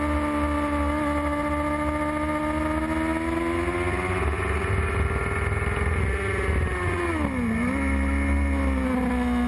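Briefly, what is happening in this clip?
Suzuki GSX-R 600's inline-four engine running hard at high revs, heard from onboard. The pitch climbs slowly.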